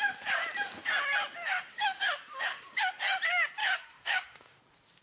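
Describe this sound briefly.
Four-month-old hound puppies giving tongue on a hare's track.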